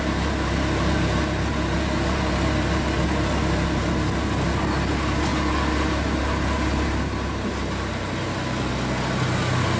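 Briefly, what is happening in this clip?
Engine of a farm loader running steadily while it holds a concrete wall panel on chains.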